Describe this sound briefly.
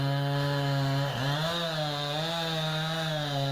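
Gas chainsaw held at full throttle cutting into a pine trunk.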